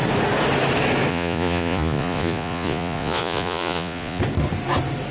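Plastic packaging rustling, then a series of irregular sharp taps and knocks as a plastic milk bottle and other items are handled and set down on a table.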